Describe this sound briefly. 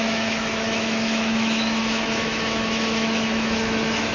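Automatic horizontal hydraulic carton baler running: a steady machine hum with several held tones over a constant rushing noise.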